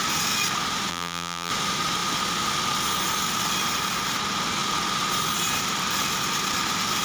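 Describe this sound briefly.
Vertical band sawmill running steadily while short acacia logs are fed through the blade: a loud, even machine noise with a constant high-pitched tone.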